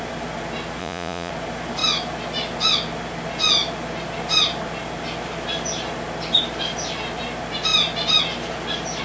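Finches chirping: starting about one and a half seconds in, short calls come roughly once a second, then a busier run of quicker, varied chirps follows. A steady low hum runs underneath.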